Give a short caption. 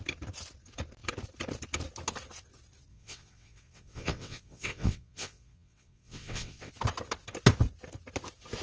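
Irregular metallic knocks, clicks and rustling of hands working a Getrag 250G manual transmission on a floor jack into place under the car.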